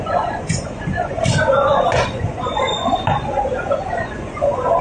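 A knife chopping snapper pieces on a wooden chopping block: four sharp chops in the first few seconds, the third the loudest.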